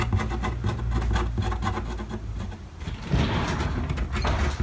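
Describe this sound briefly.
Corrugated cardboard box being moved and handled: irregular rustling and scraping of the cardboard.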